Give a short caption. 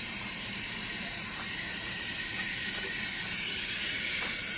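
Shay geared steam locomotive standing and venting steam.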